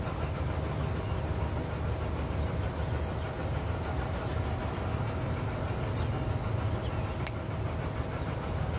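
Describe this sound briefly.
2-10-0 steam locomotive Strasburg Railroad No. 90 working uphill under load with a freight train, its exhaust chuffing steadily over a low rumble.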